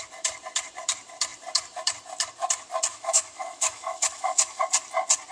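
A kitchen knife chopping celery on a cutting board: quick, even chops at about five a second.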